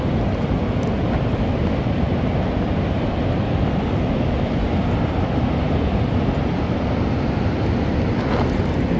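Steady rushing of a fast river running over rapids and rocks.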